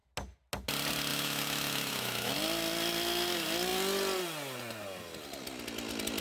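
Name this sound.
chainsaw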